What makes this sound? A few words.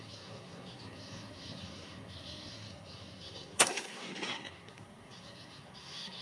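rifle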